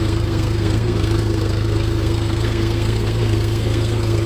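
Farm tractor's diesel engine running at a steady low drone.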